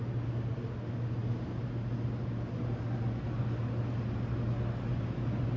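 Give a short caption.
New York City subway train approaching the platform: a steady low rumble and hum throughout.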